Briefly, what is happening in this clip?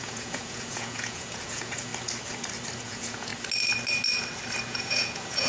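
A cat lapping milk from a glazed ceramic bowl: soft, quick lapping.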